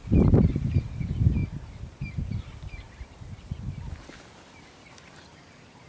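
Bird repeating a short high chirp about three times a second, over a low irregular rumble that is loudest near the start and dies away about four seconds in.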